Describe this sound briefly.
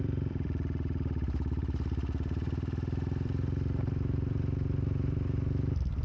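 Kramer 690 race motorcycle's single-cylinder engine running at low speed, heard close up from the bike's onboard camera.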